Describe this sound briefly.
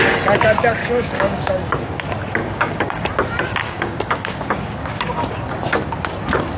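Table tennis rally: the ball clicking off the paddles and the table in a quick, irregular series of sharp ticks.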